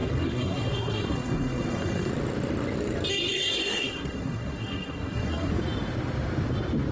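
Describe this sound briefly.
Motorcycle engine running steadily while riding through busy street traffic, with vehicle horns honking.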